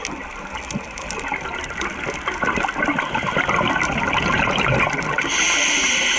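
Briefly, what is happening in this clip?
Scuba diver breathing through a regulator underwater.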